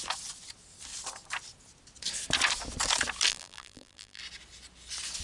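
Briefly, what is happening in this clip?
Sheets of paper rustling and sliding as they are handled on a desk, in several short bursts.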